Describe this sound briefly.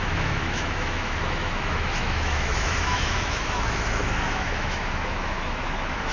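Road traffic passing.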